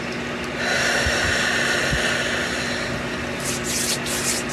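A long breath out, then palms rubbing briskly back and forth against each other, about three strokes a second, starting near the end.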